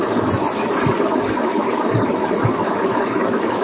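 Whiteboard being wiped clean with an eraser: quick back-and-forth rubbing strokes, about four a second, over a steady background hum.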